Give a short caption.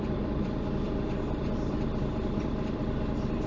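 Mercedes-Benz O530 Citaro city bus (first generation, Euro 4) heard from inside the passenger cabin.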